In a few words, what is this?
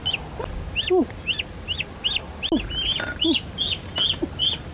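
duckling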